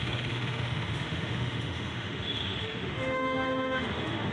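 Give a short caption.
Street ambience of road traffic and indistinct voices.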